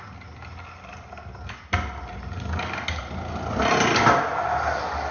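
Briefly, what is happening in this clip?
Kick scooter wheels rolling on concrete as the rider approaches and passes close by.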